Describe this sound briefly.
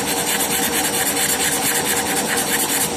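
Green felt-tip sketch pen scribbling on a workbook page: faint, quick back-and-forth scratching strokes while an area is coloured in.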